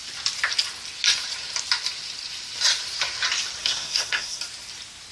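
Wooden spoon stirring pieces of meat in a stainless steel pot, with irregular soft scrapes and clicks against the pot over a faint sizzle as the meat braises on medium heat.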